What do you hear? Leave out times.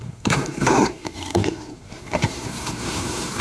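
Pocket knife slitting packing tape on a cardboard box: irregular scraping strokes of the blade through tape and cardboard, with sharp clicks and taps.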